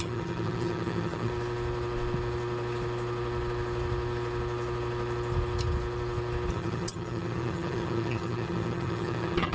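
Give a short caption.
Steady hum of a running motor, holding several constant tones, with scattered small clicks of someone eating shrimp.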